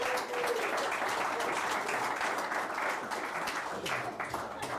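Audience applauding, a dense, loud patter of many hands clapping that thins out toward the end.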